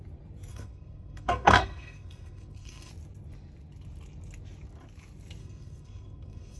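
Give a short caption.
Chef's knife cutting through a whole grey mullet on a plastic cutting board.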